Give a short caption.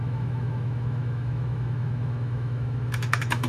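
Typing on a computer keyboard.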